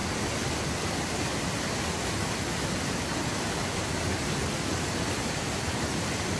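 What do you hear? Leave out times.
Small creek running high after heavy rain, its floodwater rushing through rapids: a steady, unbroken wash of water noise.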